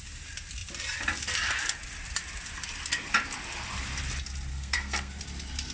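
Chopped taco meat sizzling on a hot flat-top griddle as it is stirred and scraped across the metal, with scattered sharp taps and clicks.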